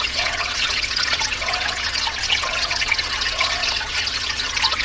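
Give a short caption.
Water trickling steadily.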